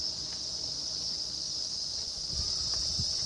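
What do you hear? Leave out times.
A steady chorus of summer cicadas in the forest, one continuous high buzz at an even level.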